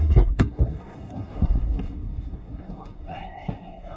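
A few sharp knocks and clicks in the first second, then people's voices outside.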